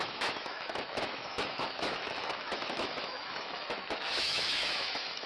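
Fireworks and firecrackers going off all around: rapid, irregular bangs over a dense crackle, with a loud hiss lasting about a second some three and a half seconds in.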